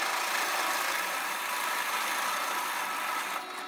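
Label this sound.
drill press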